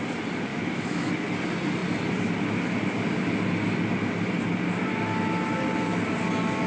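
Steady rumbling noise of an automatic tunnel car wash, heard from inside the car. A faint, thin, steady high tone joins about four and a half seconds in.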